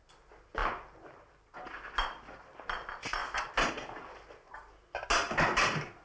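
Glass bottles clinking and knocking as they are handled and set down, in an irregular run of sharp clatters, busiest near the end.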